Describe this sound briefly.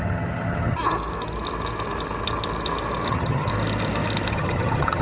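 Keurig coffee maker brewing a 12-ounce cup.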